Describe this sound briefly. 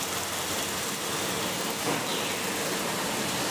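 Steady noise of an automated motor stator production line running: a dense hiss and clatter of machinery with faint scattered clicks and brief tones.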